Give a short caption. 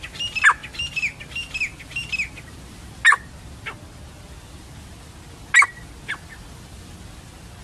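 Grey francolins calling loudly.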